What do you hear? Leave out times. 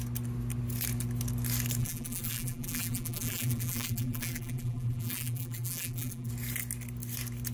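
Supco flame sensor cleaner scraping along the metal rod of a gas furnace flame sensor: quick, irregular scratching and rasping as the rod is cleaned of deposits, over a steady low hum.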